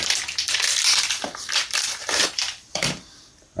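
Handling noise from hands fetching a second metal speaker stud out of a trouser pocket: a run of short rustles and light clicks, loudest about a second in, then quiet for the last second.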